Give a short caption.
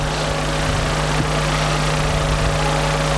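A steady mechanical hum with a strong low drone, running at an even level throughout.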